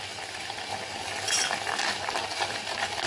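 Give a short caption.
Ladle stirring and scraping around a stainless-steel pan of curdled milk cooking down, with frequent light clinks against the metal, over a sizzle.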